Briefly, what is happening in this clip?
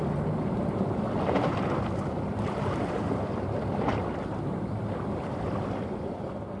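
Passing container ship: a low, steady engine drone under the wash of water along its hull, with wind on the microphone.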